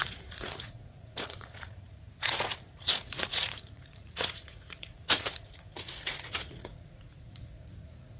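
Footsteps crunching on gravel and dry leaves, irregular, stopping about seven seconds in.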